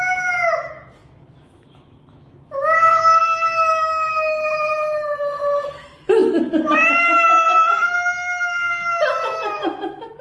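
Domestic cat yowling in three long, drawn-out calls: a short one at the start, then two lasting over three seconds each. This is the threat yowl of a cat squaring up to another cat while one swipes at the other.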